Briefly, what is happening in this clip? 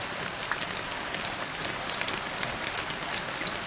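Steady rain falling on a surface: a constant hiss with many scattered, sharper drop ticks.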